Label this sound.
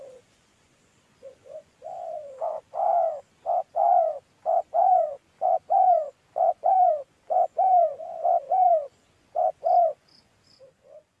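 dove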